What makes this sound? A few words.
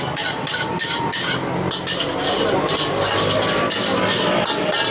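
wok stir-frying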